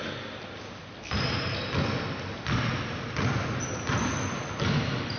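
Basketball being dribbled on a wooden court floor, regular bounces about every two-thirds of a second starting about one and a half seconds in, with a few short high squeaks of shoes on the court.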